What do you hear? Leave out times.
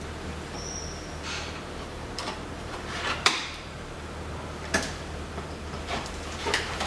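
Scattered clicks and light knocks of ventilator parts and screws being handled and fitted during reassembly.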